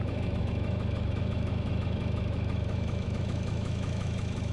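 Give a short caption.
Vespa P200E's single-cylinder two-stroke engine running steadily at idle.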